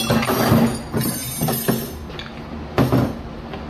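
Metal TH350 transmission parts (clutch drums, steel and friction discs) clinking and clattering as they are handled and set down on a steel parts cart, with a sharp metal knock about three seconds in.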